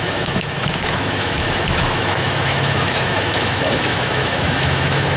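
Scattered sharp clicks and faint crackling over a steady hiss, from insects hitting and burning on a hot stage lamp. A faint low hum comes in during the second half.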